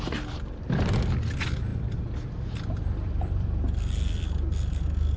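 A boat motor running steadily with a low hum. There are a few knocks near the start and about a second in, and a short hiss around four seconds in.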